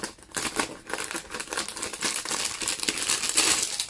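Clear plastic bag crinkling and crackling as it is handled and pulled open, in irregular bursts that grow louder toward the end.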